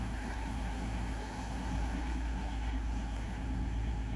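Sany SY35U mini excavator's diesel engine running steadily as it digs, a continuous even hum.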